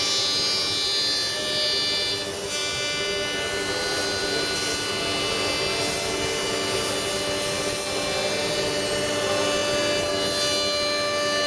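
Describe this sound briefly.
FK-103ATC-A-DH CNC router's spindle whining steadily while its bit routes a wood door panel, with a continuous rasp of cutting.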